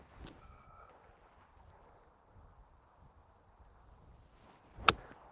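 A pitching wedge striking a golf ball off the turf: one sharp, short click against a quiet outdoor background.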